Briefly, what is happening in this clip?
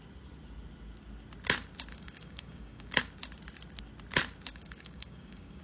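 A painted eggshell crushed in a hand.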